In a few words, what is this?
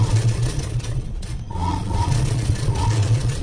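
sewing machine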